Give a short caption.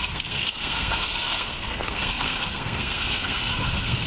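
Wind buffeting the microphone and choppy water splashing and rushing against the hull of a small sailing canoe under way, a steady rush that swells and fades with the waves.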